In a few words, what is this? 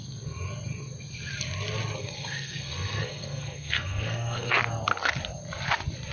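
footsteps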